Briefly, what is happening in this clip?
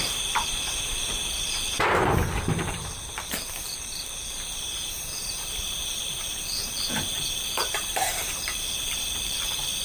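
Night insect chorus, a high steady trilling with a slow pulse, over scattered clicks and knocks of a spoon and a plastic food box.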